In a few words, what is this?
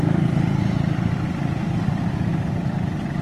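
vehicle engine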